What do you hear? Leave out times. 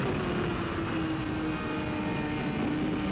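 2012 BMW S1000RR's inline-four engine running at high revs on track.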